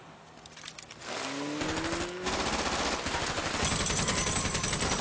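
Turret-mounted machine gun firing long, sustained automatic bursts, breaking out about two and a half seconds in. Just before it, a car engine revs up with a rising note.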